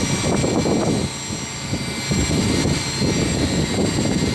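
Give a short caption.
CNC vertical machining centre running: a steady mechanical rushing noise with a faint high whine held throughout.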